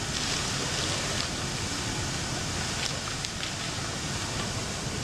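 Steady rush and splashing of an indoor fountain's arcing water jets coming down on a flat, wet stone basin, with a few small splashes standing out.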